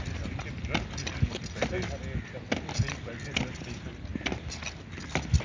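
Marching boots stamping on a brick path in a ceremonial high-step drill, a sharp strike roughly every half second.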